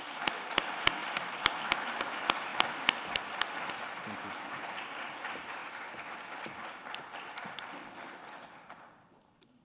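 Audience applauding, with one person's louder, sharper claps close by standing out over the crowd. The applause starts suddenly and dies away about eight and a half seconds in.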